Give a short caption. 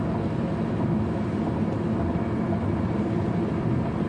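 Steady road and engine noise heard from inside a moving car, with a few brief thumps.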